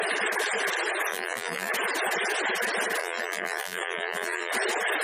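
Shallow stream babbling steadily over stones.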